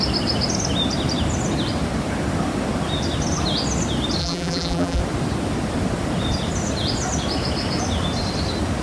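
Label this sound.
songbird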